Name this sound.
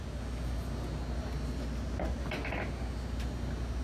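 tire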